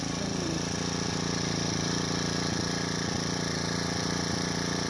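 Checkmate CKT BC45 53 cc four-stroke petrol brush cutter engine running steadily at an even speed.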